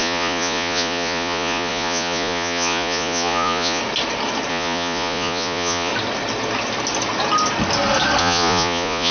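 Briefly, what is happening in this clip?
Coolant trickling and dripping onto a CNC mill's vise and table around a freshly machined aluminium block, over a faint steady machine hum.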